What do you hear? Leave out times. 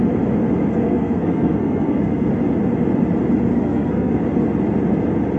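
Jet airliner cabin noise in flight, heard from a window seat over the wing: the steady, even noise of the engines and rushing airflow, with a faint steady high tone.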